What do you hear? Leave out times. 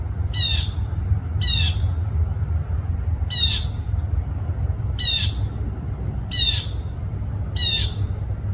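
Blue jay giving its harsh "jay" call over and over.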